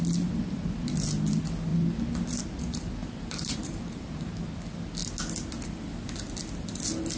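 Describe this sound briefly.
Budgerigar nibbling fresh leafy greens: faint, crisp beak clicks and snips at an irregular pace.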